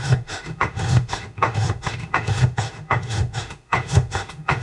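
A metal hand mixer plunged up and down in brown gravy mix and water in a glass measuring cup, blending the gravy. The strokes repeat evenly, a little faster than one a second.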